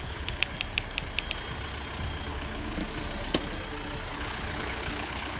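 A run of typewriter key clicks over the first second and a half, over the steady low rumble of a sailboat's Volvo diesel engine running under way. A single sharp click comes about halfway through.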